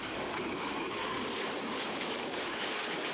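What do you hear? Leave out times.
Pakistan Railways ZCU-20 diesel-electric locomotive and its passenger coaches approaching and passing at speed, with a steady clickety-clack of wheels over rail joints.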